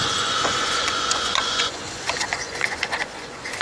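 Small clicks and taps of hands fitting plastic parts and hoses in a car's engine bay, with one sharp click about one and a half seconds in. A steady high whine stops about two seconds in.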